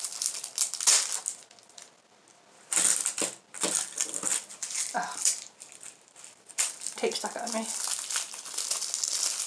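Plastic bubble wrap being crinkled and pulled off a small packaged item by hand, in bursts of crackling with a brief pause, and one sharp crack about half a second in.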